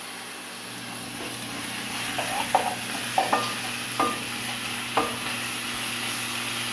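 Raw ground meat sizzling as it hits a hot frying pan of onions and garlic on a gas stove, starting suddenly and getting louder from about a second in. A wooden spoon stirs it, with about six short scrapes and knocks against the pan a little past the middle.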